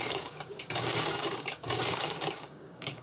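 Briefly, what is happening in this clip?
Vintage sewing machine stitching through a ribbon-covered collar strap, running in three spells of fast, even chatter with short stops between.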